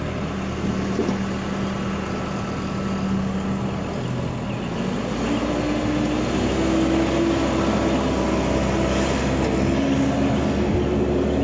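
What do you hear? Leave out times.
Case 580M XT skip loader's diesel engine running as the machine drives.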